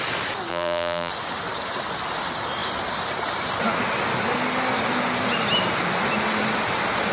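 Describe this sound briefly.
Steady rushing of a waterfall sheeting down a sloping rock face.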